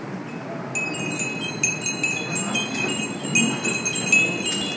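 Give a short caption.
Japanese glass wind chimes (fūrin) tinkling as their paper strips swing.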